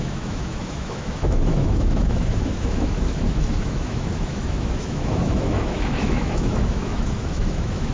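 Steady rainfall with thunder: a loud low rumble breaks in suddenly about one and a half seconds in and slowly dies away, and a softer roll of thunder follows around the middle.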